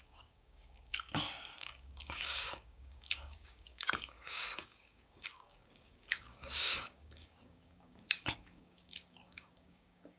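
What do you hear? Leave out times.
A man chewing and biting spiced chicken liver and gizzard curry with paratha, heard as irregular short clicking eating sounds.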